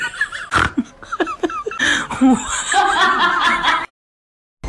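People chuckling and laughing in short bursts, with a sharp click about a second in; the sound cuts off suddenly near the end.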